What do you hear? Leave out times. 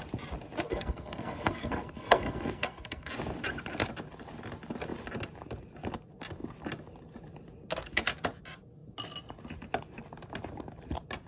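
Sewing machine stitching through thick vinyl, lining and interfacing in short runs.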